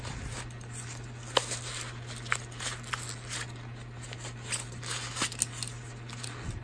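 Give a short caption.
Rustling and crinkling of a HydraPak 3-litre collapsible water reservoir as it is pulled out of its storage pouch and unfolded by hand, with scattered small clicks, over a steady low hum.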